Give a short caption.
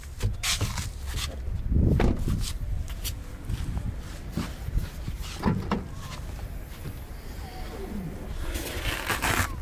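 Knocks, clicks and rustling from the rear door, tailgate and boot floor of a car being opened and handled, over a low rumble.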